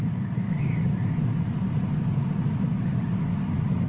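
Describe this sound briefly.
Steady low outdoor rumble picked up by the nest camera's microphone.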